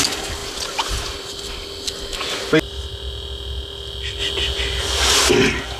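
A man clears his throat, then a single sharp click sounds about two and a half seconds in over a faint steady hum, and a short vocal sound comes near the end.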